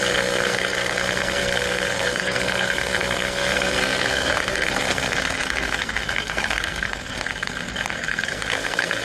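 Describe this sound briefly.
Small two-stroke moped engine running under way.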